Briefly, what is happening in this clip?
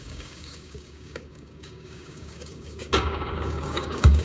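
Food frying in a pan, with scattered clicks and knocks of a utensil.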